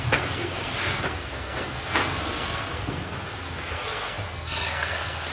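A group of karateka performing the kata Saifa in unison: four sharp snaps of their strikes, about a second apart, over a steady low rumble.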